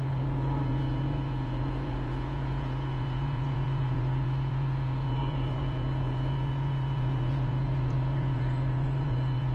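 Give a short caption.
DEWALT Powershift battery power screed vibrating with a steady hum as it levels wet concrete, over the running engine of a concrete pump truck.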